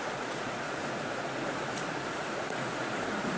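Steady hiss of room and microphone noise, with a few faint clicks.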